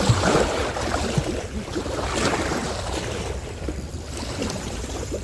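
Small waves washing and lapping over shoreline rocks, swelling in surges a couple of seconds apart, over a steady low rumble of wind on the microphone.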